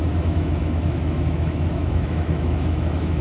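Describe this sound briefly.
A steady low hum with a few faint, light clicks.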